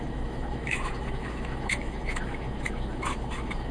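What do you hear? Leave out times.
Scattered faint clicks and taps over a steady low hum.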